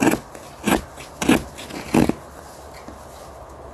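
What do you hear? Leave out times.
Morakniv knife blade shaving curls off a small stick.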